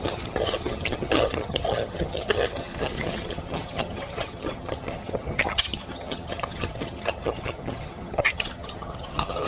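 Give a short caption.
Close-miked biting and chewing of crispy breaded fried chicken, with irregular crunches of the crust throughout, over a steady low hum.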